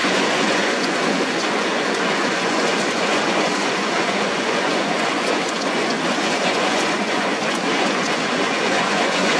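Steady rush of wind and rain, with scattered faint ticks like raindrops landing.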